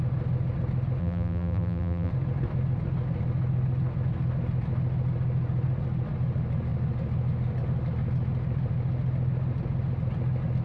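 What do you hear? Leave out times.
1936 Buffalo fire engine running steadily under load, driving its 1000 gpm fire pump.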